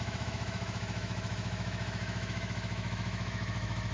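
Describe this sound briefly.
Yamaha YZF-R25 (2020) 249 cc parallel-twin with an aftermarket muffler: a click as the ignition key is turned and a faint hum of the fuel pump priming.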